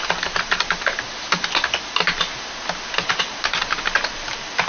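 Typing on a computer keyboard: a run of quick, uneven key clicks, fairly quiet.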